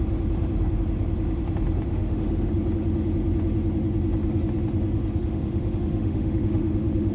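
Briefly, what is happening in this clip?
Heavy truck's diesel engine droning steadily with low road rumble, heard inside the cab while driving.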